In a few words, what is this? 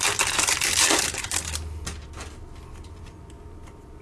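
foil wrapper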